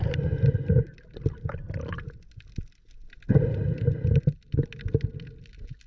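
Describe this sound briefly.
Underwater sound picked up by an action camera in its housing.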